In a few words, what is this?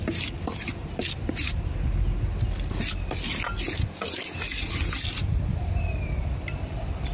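spoon in bowl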